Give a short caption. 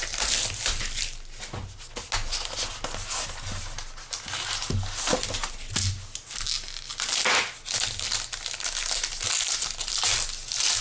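Hands tearing and crinkling packaging: the cardboard of a Panini Gold Standard trading-card box being opened and a gold foil card pack being ripped open, with irregular rips, rustles and a few light knocks.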